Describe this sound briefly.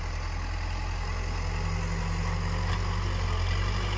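Diesel engine of an Escorts Digmax backhoe loader working under load as its front bucket pushes into and lifts soil, revs stepping up and down.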